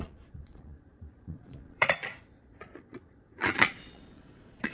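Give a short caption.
Kitchen handling sounds.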